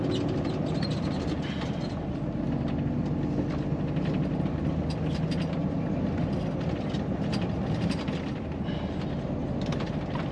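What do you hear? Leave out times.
Volvo FH 540 truck's 13-litre straight-six diesel running steadily under way, its pitch shifting slowly, with a few sharp clicks or knocks now and then.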